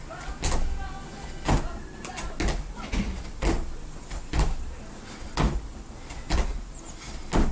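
Sneakered feet stepping and landing on foam gym mats over a wooden deck, a dull thud about once a second with lighter scuffs between.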